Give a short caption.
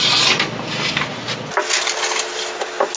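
Close handling noises: a sheet of paper rustling and scraping against a kitchen knife blade in dense, rapid strokes.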